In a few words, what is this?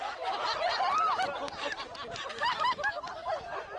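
crowd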